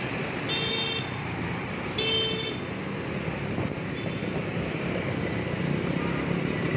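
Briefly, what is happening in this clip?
Motor scooter traffic heard from a moving scooter: steady engine and road noise.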